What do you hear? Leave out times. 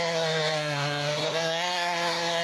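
Two-stroke chainsaw cutting into a tree trunk.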